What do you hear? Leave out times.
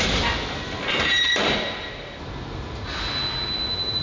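A heavy steel sliding door on a shot-blast chamber is pushed shut: several clanks and scrapes.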